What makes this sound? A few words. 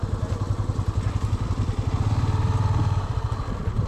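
motorcycle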